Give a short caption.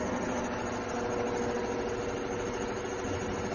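Automatic double-head industrial sewing machine for heavy leather running.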